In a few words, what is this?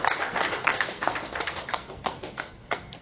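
applause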